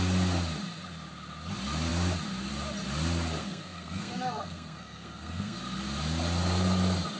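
Jeep Cherokee XJ engine revving hard four times, the pitch climbing and falling with each surge and the last one the longest. The Jeep is trying to climb a muddy three-foot undercut ledge and does not make it.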